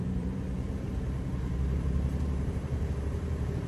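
Truck engine running with a steady deep drone; about one and a half seconds in, its tone drops lower.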